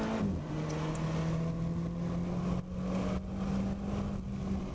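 Car engine heard from inside the cabin under hard acceleration. The engine note drops with an upshift about half a second in, climbs steadily as the revs build, and drops again with another shift near the end.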